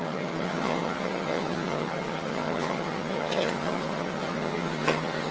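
Steady low machine hum, with a few faint ticks and one sharp click about four and a half seconds in.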